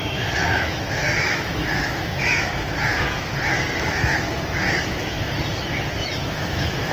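A crow cawing in a run of about nine harsh caws, roughly two a second, over a steady low background rumble. A short knock comes near the end.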